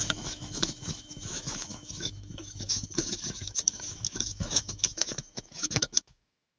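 Dense, irregular clicking and crackling with a faint steady hum underneath, coming over a video-call audio line; it cuts off suddenly about six seconds in.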